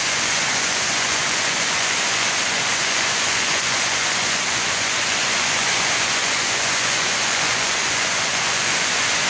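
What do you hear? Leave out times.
Heavy downpour falling steadily onto the paved ground and puddles, an even, unbroken hiss of rain.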